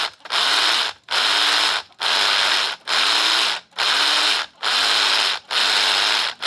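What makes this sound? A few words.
hammer drill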